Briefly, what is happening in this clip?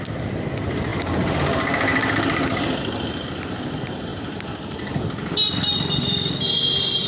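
Street traffic with vehicle horns.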